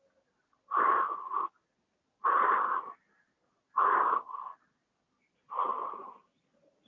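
A person breathing hard and audibly while holding a full wheel backbend: four strained breaths about a second and a half apart, each a short rush of air.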